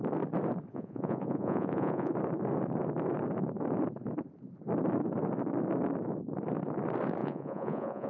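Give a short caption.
Loud wind rushing and buffeting over a phone's microphone while skiing through a snowstorm, with a few brief lulls.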